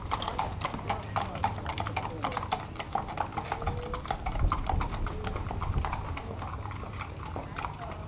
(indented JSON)
{
  "title": "Yainville, France - Yainville ferry",
  "date": "2016-09-17 10:00:00",
  "description": "The Yainville ferry, charging cars. At the end, the horses arrive.",
  "latitude": "49.46",
  "longitude": "0.82",
  "timezone": "Europe/Paris"
}